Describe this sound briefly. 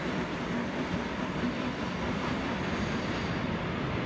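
Trains crossing a steel truss railway bridge: a continuous rumble of wheels on the bridge.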